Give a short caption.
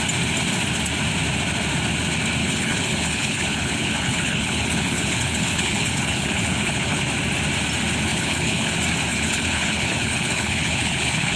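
John Deere 5055E three-cylinder turbo diesel running steadily under load, powering a tractor-mounted combine harvester as it cuts paddy in muddy ground.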